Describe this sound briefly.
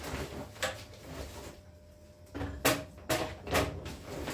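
Small items being handled: rustling with several sharp clicks and knocks.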